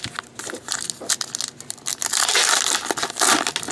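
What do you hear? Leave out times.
Foil wrapper of a 2012-13 Select basketball card pack being torn open and crumpled.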